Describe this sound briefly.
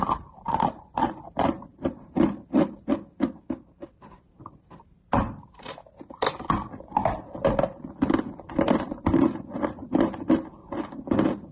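Large lumps of crunchy white chalk being bitten and chewed.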